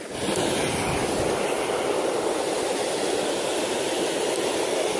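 Creek water pouring over a small concrete dam spillway: a steady rushing noise that swells up within the first half second and then holds level.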